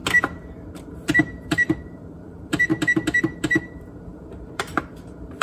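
Electric oven's push-button control panel beeping with each key press as the bake temperature is set to 325°F: a string of short, high single beeps, each with a small click, including a quick run of four about three seconds in.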